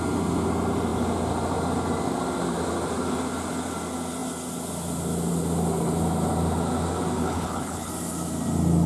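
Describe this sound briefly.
South Western Railway Class 159 diesel multiple unit pulling away, its underfloor Cummins diesel engines working under power with a steady low drone.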